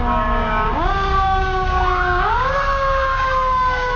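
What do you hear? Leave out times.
Several emergency-vehicle sirens sounding at once: overlapping wails that sweep up and slowly fall.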